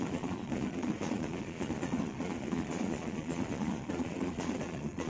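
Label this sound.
train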